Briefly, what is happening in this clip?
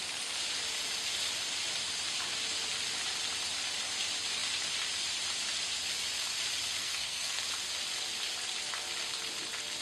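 Heavy thunderstorm downpour of rain and hail, a steady loud hiss on the driveway and roof. Thunder rumbles faintly a couple of times.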